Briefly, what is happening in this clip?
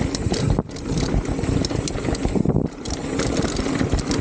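Mountain bike riding down a rough trail: a continuous rush of noise with constant rattling and knocks from the bike over the ground, dropping away briefly a few times.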